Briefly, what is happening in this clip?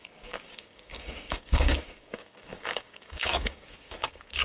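Close-miked chewing of crispy-crusted fried chicken, gnawing the meat off the bone.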